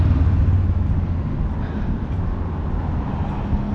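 Street traffic: a motor vehicle's engine running close by, a low rumble that eases after about a second, over steady road noise.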